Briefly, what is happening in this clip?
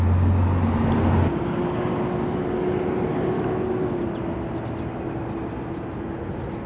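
Street traffic noise: a steady rush of passing vehicles.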